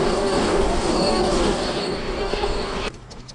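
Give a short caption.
Electric RC model airplane making two fast passes, its motor and propeller whine sliding down in pitch as it goes by each time.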